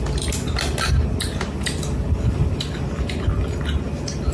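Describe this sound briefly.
Baby macaque biting and chewing slices of crisp green fruit: irregular small crunches and clicks scattered throughout, over a faint low room hum.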